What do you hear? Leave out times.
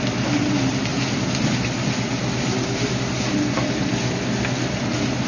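Chopped pork for sisig sizzling in a nonstick frying pan while being stirred with a wooden spatula: a steady frying hiss with the spatula scraping through the meat. A couple of sharper knocks of the spatula on the pan stand out, the loudest late on.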